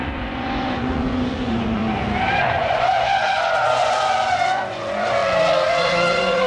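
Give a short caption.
Two 1.3-litre four-cylinder hatchbacks, a Suzuki Cultus GT-i and a Honda City CZ-i, racing at high revs.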